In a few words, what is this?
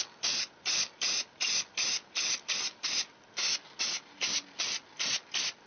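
spray paint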